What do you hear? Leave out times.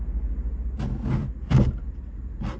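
Chef's knife slicing through an eggplant and knocking down onto a plastic cutting board.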